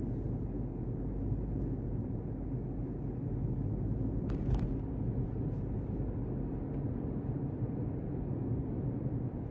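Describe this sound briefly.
Steady car engine and road noise heard from inside the cabin of a moving car, with a faint low hum.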